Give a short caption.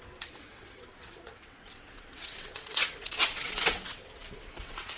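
Hands handling crinkly packaging.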